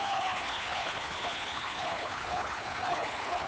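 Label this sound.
applause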